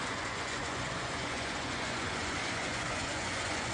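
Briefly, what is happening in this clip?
Lionel O-27 Alco diesel model train running on its three-rail track: a steady whir of the motor and the rattle of wheels on the rails.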